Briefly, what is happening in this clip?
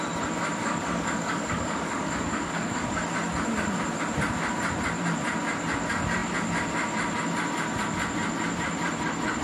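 Steady background hiss with a faint constant hum and no distinct events.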